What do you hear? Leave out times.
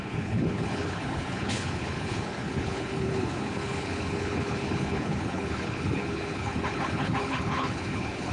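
Heavy diesel excavators running steadily under load.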